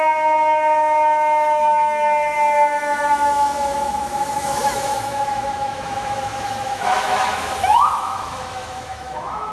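Emergency vehicle siren wailing, its pitch slowly falling, then sweeping sharply back up twice near the end. There is a louder, rougher burst about seven and a half seconds in.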